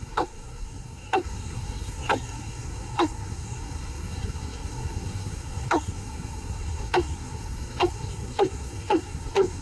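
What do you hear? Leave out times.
A bird's short, sharp call notes, each sliding quickly downward.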